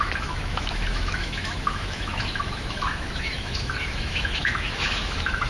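Water dripping and lapping around a hooked crucian carp as it is drawn in to the bank, with many short, high drips and ticks scattered throughout.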